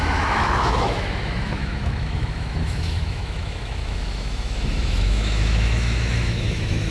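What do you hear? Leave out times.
Road traffic at an intersection: cars and trucks driving past.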